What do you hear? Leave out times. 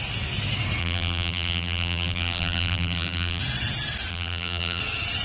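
Electric rotary polisher with a foam pad running against a motorcycle's plastic fairing. Its motor whine wavers slowly in pitch as the pad is pressed and moved.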